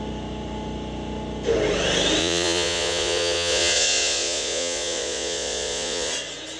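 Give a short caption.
Steady mechanical hum with a few knocks.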